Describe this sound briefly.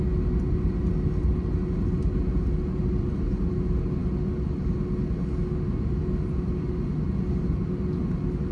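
Steady engine rumble of an Airbus A321-231 with IAE V2500 engines, heard inside the passenger cabin, with a constant low hum over the drone.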